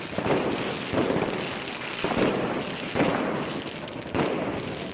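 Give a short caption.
Fireworks display: a continuous run of shells and firecrackers bursting overhead, rapid loud bangs over steady crackling.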